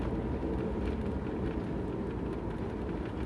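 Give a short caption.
Inside the cabin of a Boeing 737 MAX 8 on landing: a sharp thump as the wheels touch down.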